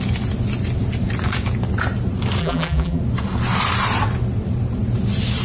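Small parts and plastic blister packs clicking and tapping as they are picked up off a wooden workbench, then two rustles of a plastic anti-static bag being handled, about three and a half and five seconds in. A steady low hum lies underneath.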